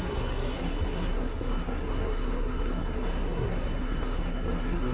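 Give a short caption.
The Cummins ISM inline-six diesel engine of a 2000 Neoplan AN460A articulated bus, driving through an Allison B500R automatic transmission, running under way: a steady low drone that shifts a little in pitch, with a few short hisses of air.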